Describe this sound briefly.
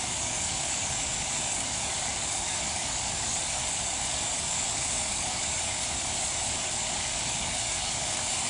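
Steady, unchanging background noise: a low rumble with a hiss over it, the kind of sound distant machinery or traffic makes.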